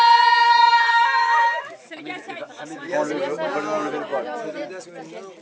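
A high-pitched voice, likely a woman's, holds one long, steady note and breaks off about one and a half seconds in. Then several people chatter over one another.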